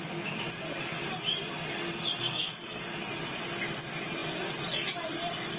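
Overlapping chatter of a crowd of visitors, with many short high-pitched voices and squeals.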